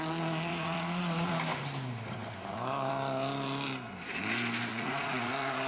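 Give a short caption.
Hatchback rally car's engine revving hard and held high as it passes.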